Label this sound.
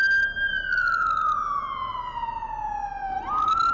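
siren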